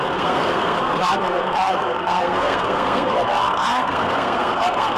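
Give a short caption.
A motor vehicle running close by, a loud steady engine noise, with indistinct voices over it.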